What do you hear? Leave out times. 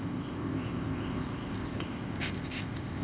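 A steady low rumble with three or four faint, sharp clicks and taps, the sound of plastic toys being handled close to the microphone.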